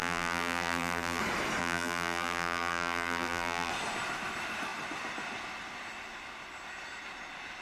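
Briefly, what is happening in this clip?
Container wagons of an intermodal freight train rolling past, their steel wheels running over the rails.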